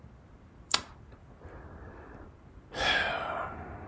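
A man sighs out through his mouth about two and a half seconds in, a breathy exhale lasting most of a second. A single sharp click comes about half a second in.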